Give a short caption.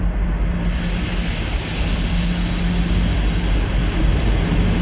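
Class 56 diesel locomotive drawing slowly along a station platform, its engine running with a steady low drone under wheel and engine rumble that swells as it passes close.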